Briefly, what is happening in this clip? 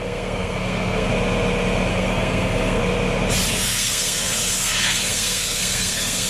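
Compressed-air blowgun blowing air through a drilled carburetor float to force the flushed-in water out of it. There are two long hisses.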